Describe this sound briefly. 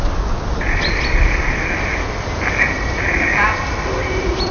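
Outdoor ambience: a steady low wind rumble on the microphone.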